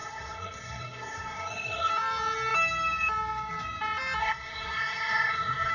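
Several French ambulances sounding their two-tone sirens at once, the alternating notes overlapping out of step, over the low rumble of the vans' engines as they drive past slowly.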